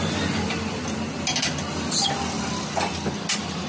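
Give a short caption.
Scattered metallic clinks and knocks as a crankshaft is handled and turned in a steel checking jig, over a steady low hum.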